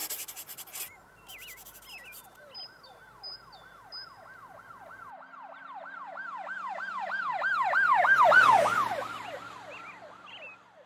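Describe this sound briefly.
Emergency vehicle siren in a fast yelp.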